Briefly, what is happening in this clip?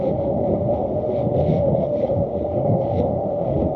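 Steady rolling noise of wheels on an asphalt path, with wind and small knocks and rattles, heard through the action camera's protective case.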